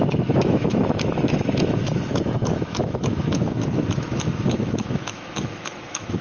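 Horse's hooves clip-clopping on an asphalt road at a trot, an even beat of about four strikes a second, over a low rumble that eases near the end.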